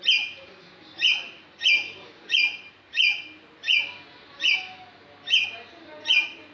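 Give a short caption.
Indian giant squirrel calling.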